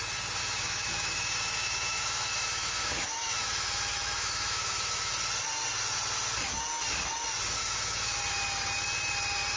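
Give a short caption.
Cordless drill spinning a wire wheel brush against a freshly cast copper ingot held in a bench vise, scrubbing the surface clean.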